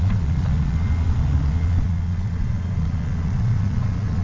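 Pickup truck's engine running low and steady in four-wheel-drive low as it creeps slowly off a drop, with a few light clicks under half a second in.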